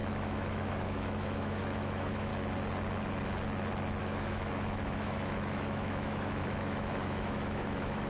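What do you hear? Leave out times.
Loud, steady drone of an aircraft engine in flight, one constant pitch throughout, with wind rushing over the microphone.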